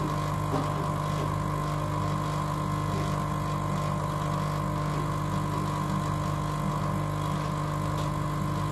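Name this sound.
espresso machine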